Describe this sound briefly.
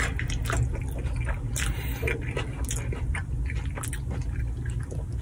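Close-up chewing and biting of a steak burrito: wet mouth clicks with occasional crunches, over a steady low hum.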